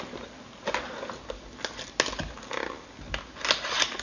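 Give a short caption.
Trading card packs and their wrappers being handled and opened by hand: irregular crinkling and small tearing crackles with light clicks throughout.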